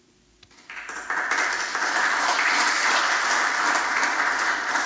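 Applause from the audience, building about a second in, holding steady, then tailing off near the end.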